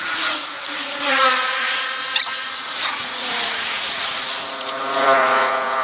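Motor vehicles passing close by on the road, each engine's buzz dropping in pitch as it goes past, over a haze of road and wind noise. A short sharp click comes about two and a half seconds in.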